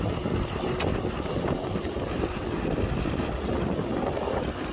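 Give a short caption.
Excavator loading dirt into a dump truck: a diesel engine runs steadily under scattered knocks and clanks.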